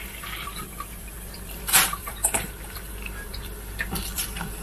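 Napa cabbage leaves being dropped by hand into a saucepan of broth, with a few short wet splashes and soft knocks, the loudest about two seconds in.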